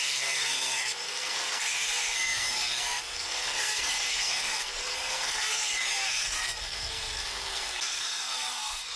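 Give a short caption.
Electric angle grinder grinding the steel of an axe head cut from a tractor plough disc, first with a grinding disc and later with a flap disc. The steady grinding noise carries a motor whine that wavers up and down in pitch.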